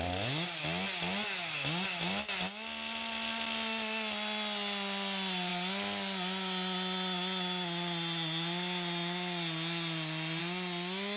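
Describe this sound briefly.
Maruyama 51 cc two-stroke chainsaw with .325 chain cutting through a log in a timed crosscut. It revs up and down a few times.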